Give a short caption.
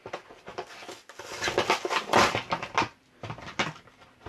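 Toy packaging being opened by hand: cardboard tearing and plastic wrap crinkling and being cut with a small knife, heard as irregular rustles, snaps and clicks.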